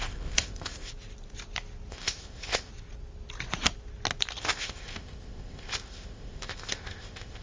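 A small folded paper slip being unfolded by hand, with irregular crinkles and sharp clicks.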